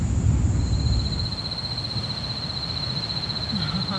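Night outdoor ambience: a low rumble of surf, loudest in the first second, with a steady high-pitched insect call that starts about a second in and holds.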